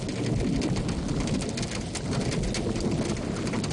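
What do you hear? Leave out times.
Large, scattered raindrops from a thunderstorm pattering close to the microphone: many sharp, irregular drop impacts over a steady background of rain noise.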